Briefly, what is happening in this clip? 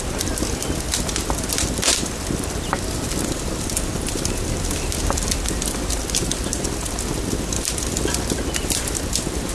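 Kitchen knife cutting tomatoes on a wooden cutting board: scattered light clicks and taps.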